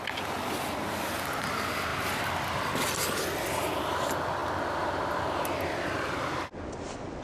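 Steady rushing of a river, a noise that sounds like distant traffic, with two sharp clicks at the start. Near the end the rushing cuts off suddenly, leaving a quieter hiss.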